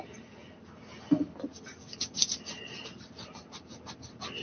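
A toothbrush scrubbing a wet vinyl reborn doll head to get air-dry paint off. The quick scratchy strokes come about four or five a second and start about one and a half seconds in.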